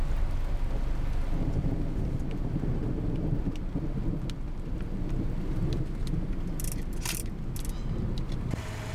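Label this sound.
rumble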